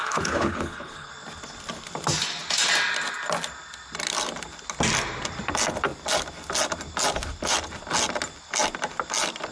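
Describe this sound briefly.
Link chain rattling and clinking against a metal tube farm gate in many quick, irregular clicks as it is looped around the gate and post and clipped shut.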